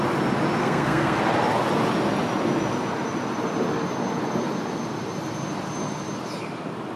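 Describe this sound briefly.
Street traffic noise: a vehicle passing.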